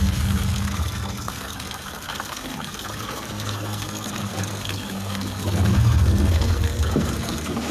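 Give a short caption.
A stream of water from a hose pouring and splashing into a metal tub where a lion stands and wades.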